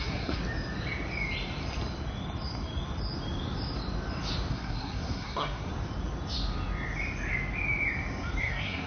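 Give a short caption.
Outdoor background rumble with small birds chirping again and again throughout.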